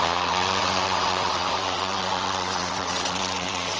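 Ryobi 20-inch 40-volt brushless battery lawn mower running steadily while mowing grass: an even electric-motor hum under a loud rushing of air from the spinning blade.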